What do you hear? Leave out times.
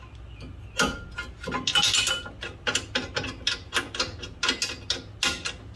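Ratchet wrench clicking in short bursts with pauses between, as brake caliper bracket bolts are run in, mixed with scattered metal clinks and knocks.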